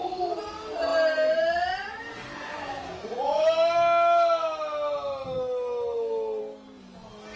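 Long, drawn-out wordless yelling from excited people: a call that rises then falls about a half to one and a half seconds in, then a louder long call from about three seconds in that slowly falls in pitch and stops about six seconds in.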